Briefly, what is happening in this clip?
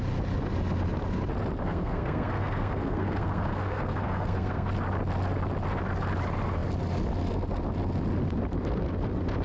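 Snowmobile engine running steadily under way, a low drone heard from the rider's seat, with wind noise on the microphone.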